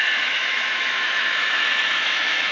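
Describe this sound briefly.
Model diesel locomotives and cars running past on a model railroad, a steady whirring of small motors and wheels on rail with a thin high whine.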